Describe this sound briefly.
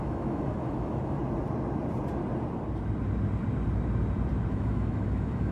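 Cabin noise of a Boeing 737-900ER on descent, heard from a window seat beside the wing: a steady rumble of its CFM56-7B engines and the airflow.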